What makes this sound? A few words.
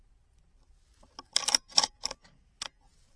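air rifle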